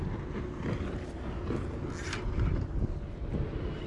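Wind buffeting the microphone with a steady low rumble, and a brief knock or rattle about two seconds in as the rod and spinning reel are handled.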